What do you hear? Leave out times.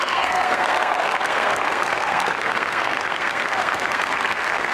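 Concert-hall audience applauding steadily.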